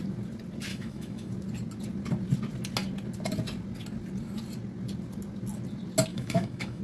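Close-up eating sounds of pork trotters and rice eaten by hand: chewing and lip smacks, with scattered clicks of fingers and a spoon against steel plates, the sharpest about two and a half and six seconds in. A steady low hum runs underneath.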